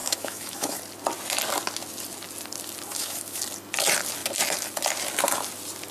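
Wooden spoon stirring thick cake batter in a glass mixing bowl: scraping with irregular light knocks of the spoon against the bowl, busiest from about four to five and a half seconds in.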